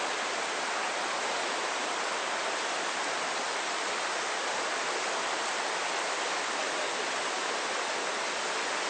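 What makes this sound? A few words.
stream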